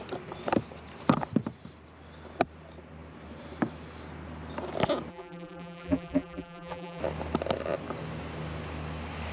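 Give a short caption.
Scattered knocks and clicks of handling.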